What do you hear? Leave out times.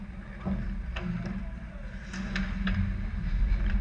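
Ice hockey play close to the net.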